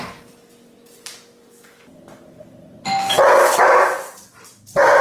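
A doorbell chimes, then a German Shepherd barks at it three times, loud, from about three seconds in: the dog's alert reaction to the doorbell.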